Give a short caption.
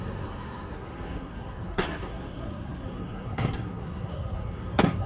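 Ceramic and stainless-steel bowls being set down on a large metal pot lid, giving short clinks and clatters.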